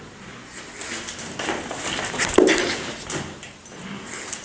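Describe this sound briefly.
A dog whining and yipping in short sounds while playing with cats.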